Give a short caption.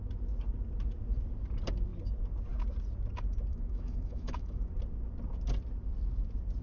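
Car driving on a wet road, heard from inside the cabin: a steady low rumble of tyres and engine, with scattered small clicks and rattles.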